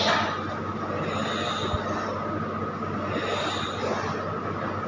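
Gas hissing through an anaesthesia machine's breathing circuit as its rubber breathing bag is squeezed by hand: a louder hiss at the start that fades within half a second, then short, softer hisses about every two seconds, over a steady machine hum.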